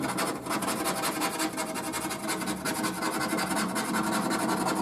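Rapid scraping strokes as the silver scratch-off coating is rubbed off the number panels of a 20X Cash scratchcard. It is a quick, steady run of scratches that stops shortly before the end.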